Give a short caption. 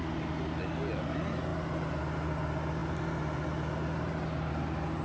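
Sports-car engines idling steadily, a low, even hum.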